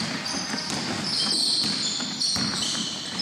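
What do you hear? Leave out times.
A basketball being dribbled on a hardwood gym floor, with sneakers squeaking in short high chirps and a low echoing murmur of the hall.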